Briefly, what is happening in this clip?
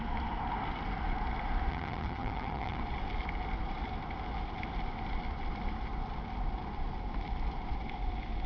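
Steady rushing of tyres rolling on a gravel trail, mixed with wind buffeting the camera microphone while riding.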